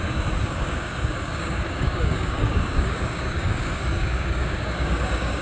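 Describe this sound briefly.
Thermite (aluminothermic) rail-welding set on a rail joint, giving a steady hiss as flame and glowing metal burst out at the mould.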